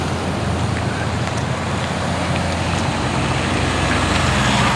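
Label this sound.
vehicles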